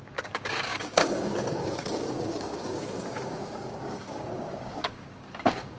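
Skateboard wheels rolling across stone paving: a steady rough rolling noise that starts abruptly about half a second in and runs for around four seconds, with a few sharp clacks of the board before and after.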